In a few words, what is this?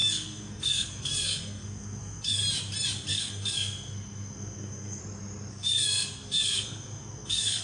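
blue jay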